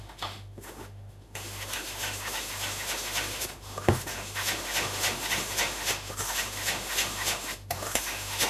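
Wire whisk beating thick cake batter in a stainless steel bowl. The tines make a fast, steady scraping rattle against the metal that starts about one and a half seconds in, with one sharper knock against the bowl a little before the middle.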